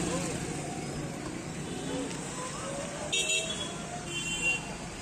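Street traffic noise of passing motorcycles and cars. A vehicle horn gives two quick short toots about three seconds in, and a fainter horn sounds about a second later.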